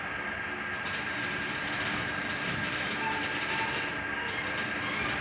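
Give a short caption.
Electric arc welding on steel.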